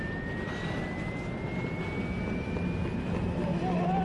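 High-speed electric train pulling away from a platform: a steady rumble with a single whine that rises slowly in pitch as the train picks up speed.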